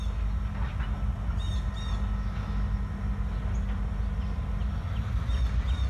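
Outdoor ambience: a steady, low rumble and a bird's short, high chirps, several of them in pairs. A faint hum under it stops about four and a half seconds in.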